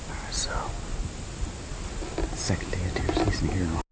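A man whispering, too faint for the words to be made out.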